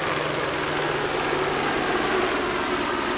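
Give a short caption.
Low-flying aircraft passing over.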